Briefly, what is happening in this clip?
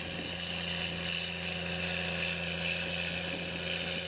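Cat Challenger 765B tracked tractor's diesel engine running steadily under load while pulling a seven-furrow reversible plough.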